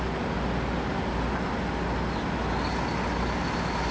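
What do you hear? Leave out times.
Semi-truck diesel engines running steadily at low speed and idle, as a car-hauler tractor-trailer crawls up and passes close.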